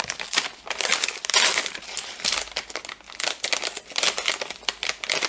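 A plastic candy bag of M&M's being torn open and crinkled in the hands. There is a loud tear at the start, a sharp crackle a little over a second in, and then steady small crinkling as the bag is worked open.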